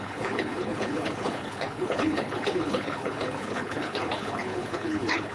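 Tibetan mastiff puppies eating from metal bowls: a busy run of quick clicks and smacks from chewing and lapping, with short, low vocal sounds from the puppies.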